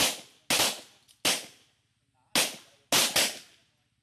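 Pistol fire from several shooters on a firing line: about seven sharp shots at uneven intervals, each trailing off briefly.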